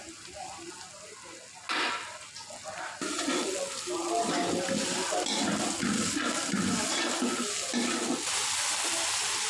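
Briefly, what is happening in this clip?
Chopped onion and garlic sizzling in hot oil in an aluminium kadai, stirred by a steel spatula that scrapes and clinks against the pan.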